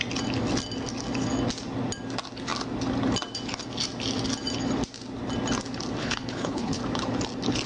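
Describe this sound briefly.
A raccoon's claws clicking and tapping on the hard floor and on the camera as it pads about and pokes at it up close: many light clicks and clinks, over a steady low hum.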